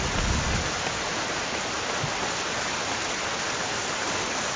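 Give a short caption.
Steady rush of flowing river water.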